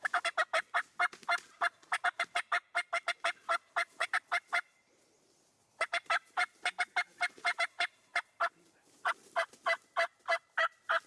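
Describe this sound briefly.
Turkey calling.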